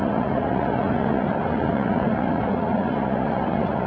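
Boat motor running steadily with an even hum. A sharp click comes near the end, and the engine note sits lower after it.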